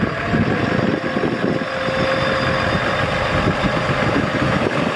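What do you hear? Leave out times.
Semi truck's Cummins ISX 14.9 L six-cylinder turbo diesel running steadily.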